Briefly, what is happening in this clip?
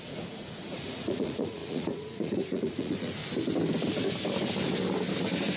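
Class 58 steam locomotive 58 311 shunting, with a loud steady hiss of steam and irregular chuffs and knocks as it works.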